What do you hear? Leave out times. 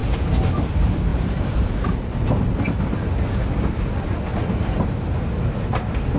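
Open-air passenger car of a narrow-gauge tourist railroad rolling along.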